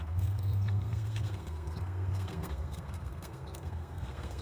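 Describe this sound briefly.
Mason's trowel scooping cement mortar from a wheelbarrow and spreading it along a footing: soft scraping with a few sharp clicks of the trowel, over a low rumble.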